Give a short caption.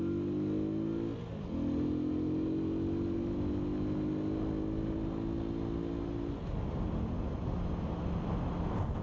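Keller Crono 110 scooter's 110 cc engine accelerating.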